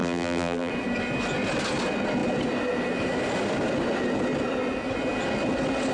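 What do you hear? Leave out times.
Amtrak passenger cars rolling past close by at speed: a steady rush of steel wheels on rail with scattered clickety-clack over the rail joints.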